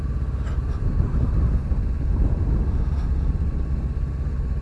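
Motorcycle engine running steadily at low speed, a deep even rumble, with some wind on the microphone.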